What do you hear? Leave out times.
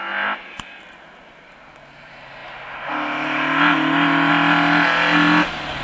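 Rally car engine running hard at high revs and changing pitch through gear changes and lifts, with tyre noise.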